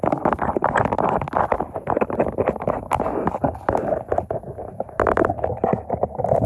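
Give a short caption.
Loud, crackly storm noise of wind and rain battering an umbrella close over the microphone, a rough rushing with dense sharp clicks and cracks throughout.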